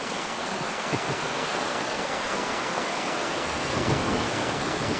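Fast-running storm runoff after a heavy downpour: a steady, even rush of water.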